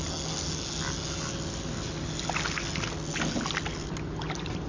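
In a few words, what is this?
fish splashing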